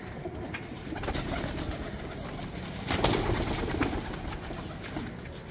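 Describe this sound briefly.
Domestic pigeons cooing softly in a loft.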